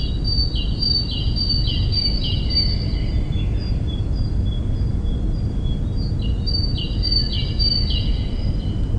Fisksätra Allé, Sikg - 4h11 le réveil des oiseaux